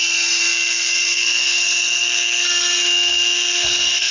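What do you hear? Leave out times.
Hand-held rotary tool with an abrasive grinding stone running at a steady whine while it grinds the edge of a Zippo hand warmer's filler opening smooth, deburring it so the packing can go in without cutting fingers. A rasping grinding noise comes and goes as the stone bears on the metal.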